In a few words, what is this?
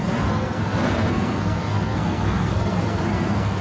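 monster truck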